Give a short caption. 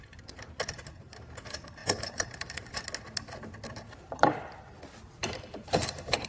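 Metal clinks and quick clicks as a swivel caster, its washers and nut are fitted to a drum sander's leg and the nut tightened with a wrench.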